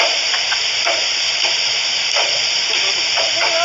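Steady hiss of background noise, with a few faint, brief voice fragments and small clicks scattered through it.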